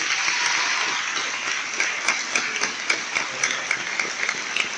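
Audience applauding as a choir's carol ends: a dense wash of clapping, with one nearby pair of hands standing out in a steady beat of about four claps a second from about two seconds in.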